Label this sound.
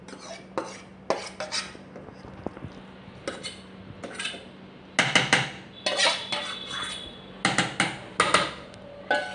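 spoon and bowl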